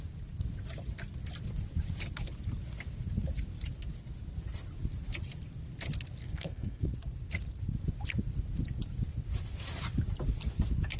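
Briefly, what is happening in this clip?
Wind rumbling on the microphone and sea water lapping against a small outrigger boat, with scattered light ticks and splashes.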